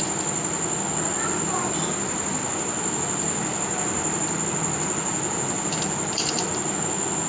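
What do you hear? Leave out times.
A cricket trilling in one steady, high, continuous note.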